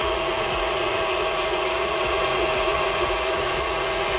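KitchenAid stand mixer's motor running steadily at its lowest speed, an even hum with a few fixed tones, as the beater mixes the dry ingredients into the cupcake batter.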